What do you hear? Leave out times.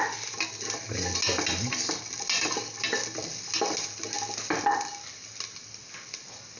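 Sliced onion and shallots frying in hot oil in a metal pan, a steady sizzle with frequent clicks and scrapes of a utensil stirring against the pan.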